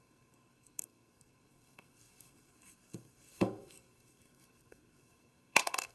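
Small light clicks and knocks of metal injection-pump parts being handled on a workbench, with a sharp louder clatter near the end as a clear plastic parts container is picked up and moved.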